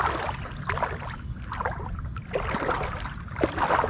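Water swishing and sloshing around a wader's legs with each step through calm shallows, about one swish a second.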